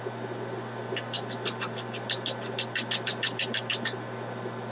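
A quick run of light ticks, about five a second for a few seconds, from fingers tapping a small plastic sachet to shake the last of the pH buffer powder out into a bottle of water.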